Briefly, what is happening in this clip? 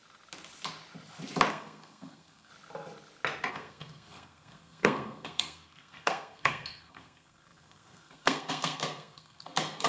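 SV-500 Geiger counter with an SBT-10 pancake probe clicking through its speaker.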